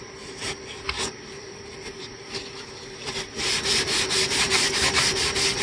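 A cloth wipe rubbed back and forth over a plastic radiator tank, cleaning around a crack. There are only a few light scuffs at first, then quick, steady scrubbing strokes from about three and a half seconds in, over a faint steady hum.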